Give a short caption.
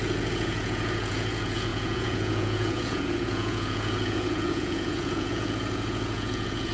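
Stump grinder with an air-cooled engine running steadily while its spinning cutter wheel grinds into a tree stump and throws wood chips. The low engine note shifts a few times as the wheel bites into the wood.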